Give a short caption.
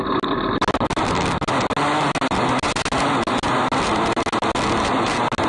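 A 270 micro sprint's engine running hard at racing speed, heard on board the car. The engine note rises and falls as the car goes around the dirt track, over a constant rush of noise.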